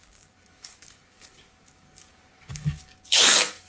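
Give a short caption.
Masking tape being pulled off the roll in long strips and torn, for tin-foil-and-tape patterning.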